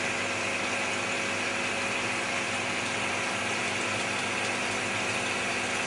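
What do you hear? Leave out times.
Aquarium air pump running with a steady low hum and hiss, driving the tank's sponge filters.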